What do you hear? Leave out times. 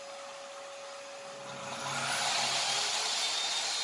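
Hychika CS-190C corded circular saw with a 24-tooth blade.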